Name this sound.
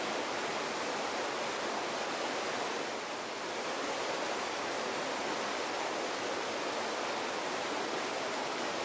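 rushing noise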